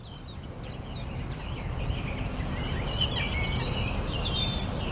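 Woodland birds chirping and singing, many short quick calls overlapping, over a steady low rumble of background noise; the sound fades in over the first second.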